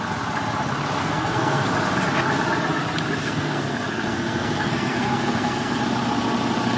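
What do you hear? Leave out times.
An engine running steadily at idle, a constant mechanical hum.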